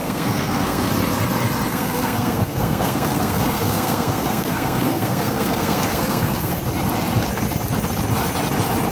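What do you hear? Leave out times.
Handheld butane torch on a gas canister blowing a steady flame while it sears grilled octopus skewers.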